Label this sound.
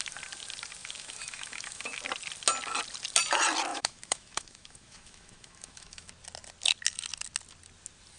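frying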